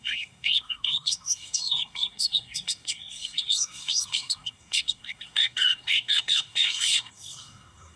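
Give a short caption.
Juvenile long-tailed shrike (cendet trotol) twittering in fast, chattering runs of high chirps and squeaky notes. This is the rapid 'ngriwik' twitter that fanciers play to get other young shrikes singing. The bursts come one after another, with short pauses.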